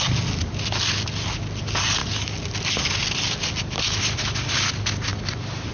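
Cardboard trading cards being slid across one another by hand: faint, short papery swishes of card stock rubbing, repeated several times, with a couple of light ticks.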